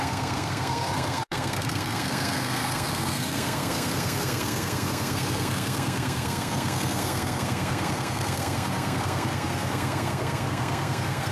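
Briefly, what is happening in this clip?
ATV engine idling over the steady rush of a swollen, muddy river, with a quad running through the water.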